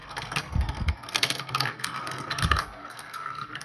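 Marbles rolling and clattering through a plastic marble-run track: a steady rolling rattle full of small clicks, with a dull knock about a second in and another near three seconds.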